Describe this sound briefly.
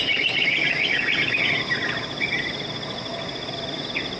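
Evening insect chorus.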